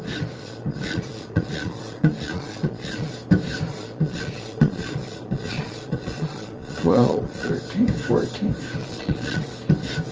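A diamond-loaded polymer strop on a guided sharpening rig's arm, drawn back and forth along a steel paring-knife edge in steady rubbing strokes, about one and a half a second. A short, louder pitched sound breaks in about six and a half seconds in.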